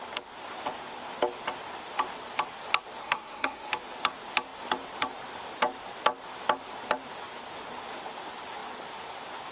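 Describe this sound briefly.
Hand chisel being struck into a wooden log to cut a joint.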